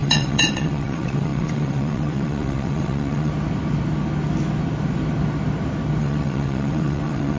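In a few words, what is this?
tableware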